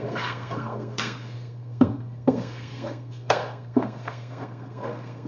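Sharp, irregular knocks, clunks and scraping as a side curtain airbag is pried and pulled loose from the roof rail of a stripped Chevy Tahoe, about half a dozen hard knocks in all.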